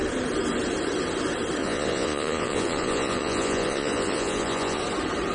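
Handheld hair dryer running steadily, an even rush of fan and blown air, drying a towel-wrapped French bulldog after a bath.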